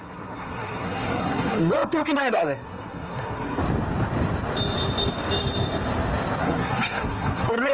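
Street traffic with auto-rickshaw (tuk-tuk) engines passing, the engine noise building in the second half as a vehicle approaches. A voice speaks briefly about one and a half seconds in, and a thin high-pitched tone sounds briefly around the middle.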